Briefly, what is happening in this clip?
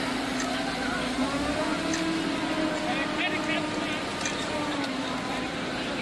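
Multirotor camera drone's propellers whining steadily.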